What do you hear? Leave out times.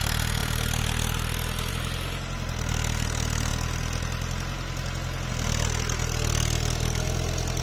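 Mahindra 555 DI tractor's diesel engine running steadily under load as it pulls a rotavator through wet paddy mud.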